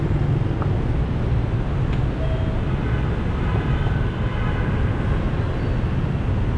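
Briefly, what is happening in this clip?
Steady engine and road noise of a vehicle driving through city traffic.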